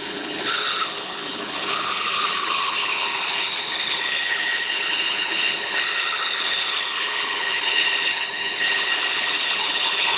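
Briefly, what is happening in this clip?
RBS904 bandsaw blade cutting through a metal non-stick frying pan.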